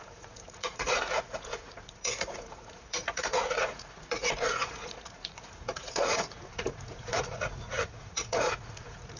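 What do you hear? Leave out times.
Metal spoon stirring a thick, wet pork curry in an aluminium pot.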